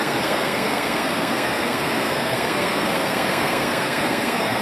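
River rapids: water rushing steadily over and between boulders, after an instant's dropout at the very start.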